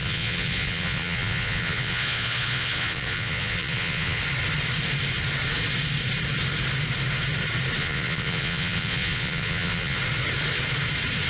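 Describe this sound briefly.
Steady rush of wind and tyre noise from a vehicle travelling at freeway speed.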